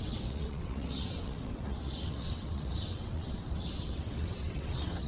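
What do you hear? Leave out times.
Small birds chirping in a dense, continuous chorus of short high notes, over a steady low hum.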